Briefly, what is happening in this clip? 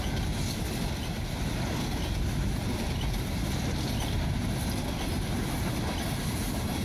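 Union Pacific coal train's gondola cars rolling past: a steady rumble of steel wheels on rail with continuous clatter over the track.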